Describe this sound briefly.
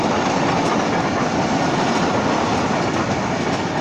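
Goods train of tank wagons rolling past close by: a steady rumble and clatter of steel wheels on the rails.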